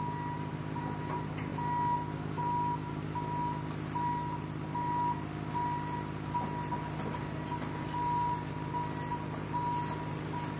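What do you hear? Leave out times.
A steady low rumble.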